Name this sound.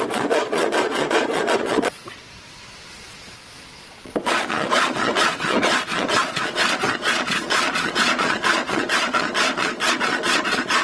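hand plane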